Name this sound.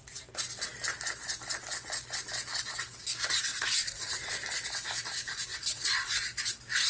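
paint stirring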